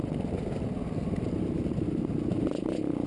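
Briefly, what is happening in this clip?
Trials motorcycle engine running at low revs as the bike picks its way along a rocky dirt trail behind another rider, with occasional clatter from the bike over the rough ground.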